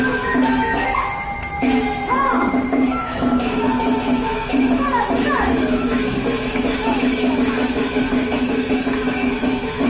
in the Temple Square, Taiwanese Opera, Binaural recordings, Sony PCM D50 + Soundman OKM II
New Taipei City, Taiwan